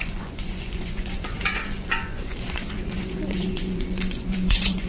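Dry twigs rustling and knocking as they are pushed into a small wood fire under a cooking pot, with one sharp crack near the end.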